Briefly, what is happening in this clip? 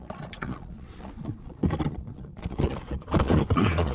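Handling noise from a cardboard burger box and the phone propped against it.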